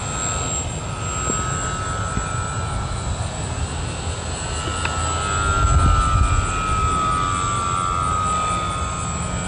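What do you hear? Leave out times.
Propeller airplane engine droning in flight, its pitch sagging and rising slowly as the plane circles.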